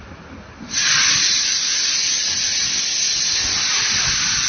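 Steam car wash machine's steam gun spraying steam: a loud, steady hiss that starts abruptly about a second in.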